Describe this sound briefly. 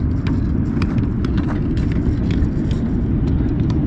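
Ride-on scale freight train rolling along its narrow-gauge track: a steady low rumble of wheels on rail, with scattered irregular clicks and clacks.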